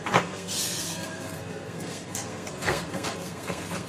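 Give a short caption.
A whisk working thick milk gravy in a pot to break up lumps, knocking against the pot a few times.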